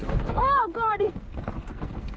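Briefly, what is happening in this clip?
2019 YT Capra mountain bike riding down a steep dirt and root trail, heard from its handlebar camera: steady tyre and rattling noise. A few short pitched sounds that fall in pitch break through.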